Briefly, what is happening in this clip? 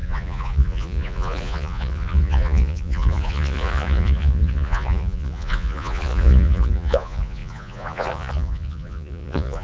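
Kayak paddle dipping and splashing in the water again and again, each stroke a short irregular splash, over a steady low rumble.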